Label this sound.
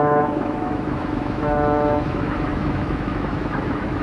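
machinery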